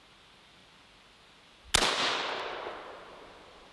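A single AR-15 rifle shot about two seconds in: one sharp report followed by a trailing echo that dies away over about a second.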